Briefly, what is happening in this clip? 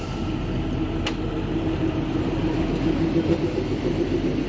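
Narrow-gauge diesel train.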